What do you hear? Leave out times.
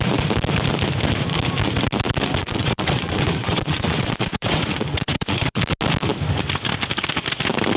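Ground-level firework battery (batteria alla bolognese) firing: a dense, unbroken rattle of firecracker bangs and crackles.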